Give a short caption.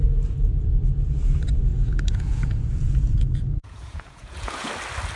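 Car driving, heard from inside the cabin: a steady low rumble of engine and road noise, with a few sharp knocks.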